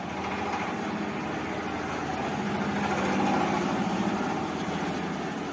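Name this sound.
vehicle engine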